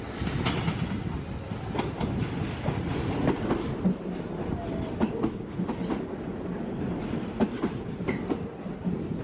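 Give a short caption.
New York City Subway R46 train moving along the station platform: a steady rumble packed with rapid clicks of the steel wheels over rail joints, and a few short squeaks.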